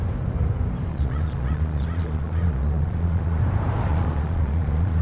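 Crows cawing a few times over a low, steady background rumble.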